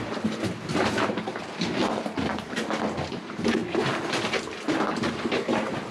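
Irregular scuffing and crunching footsteps of people moving hunched over loose rock and dirt, several a second.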